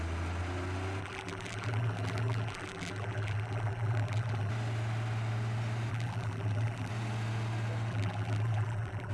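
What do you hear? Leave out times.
Diesel engine of heavy earthmoving machinery running steadily, its pitch dipping and picking up again several times.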